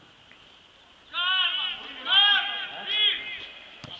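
Loud, high-pitched shouts across a football pitch, three calls one after another starting about a second in, after a brief lull.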